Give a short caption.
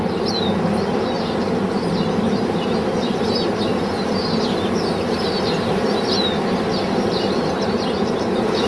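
Strong wind rushing steadily.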